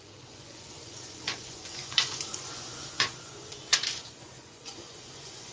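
Whole cumin seeds sizzling in hot mustard oil in a frying pan. A steady hiss starts as the seeds hit the oil and goes on, with scattered sharp pops and crackles.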